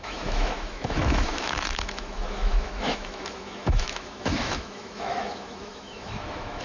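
A buzzing like insects, with a string of sharp knocks and cracks, the loudest about three and a half seconds in.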